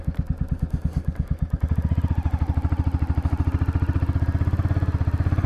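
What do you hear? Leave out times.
Royal Enfield Classic 350's single-cylinder engine running under way, its revs rising and falling as the motorcycle rides along.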